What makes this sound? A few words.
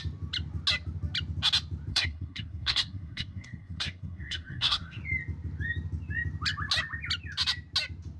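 drongo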